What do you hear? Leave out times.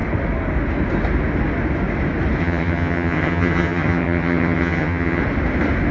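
A train running steadily, heard from inside the car: an even rolling noise that doesn't change or break.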